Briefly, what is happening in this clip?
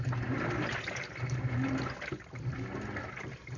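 2012 LG top-load washer agitating a load.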